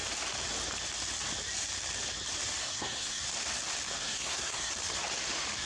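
Dry leaf litter crackling and rustling underfoot, with scattered small crunches as feet move over the dead leaves.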